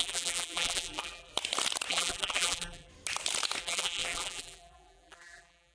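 A group of children clapping, a dense, uneven patter of hand claps that dies away about four and a half seconds in.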